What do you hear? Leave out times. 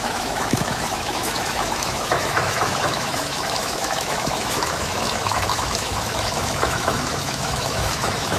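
Water trickling and splashing steadily from a dragon-head spout into a stone shrine purification basin.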